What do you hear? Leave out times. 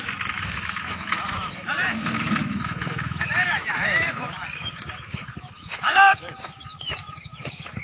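Outdoor voices calling to one another.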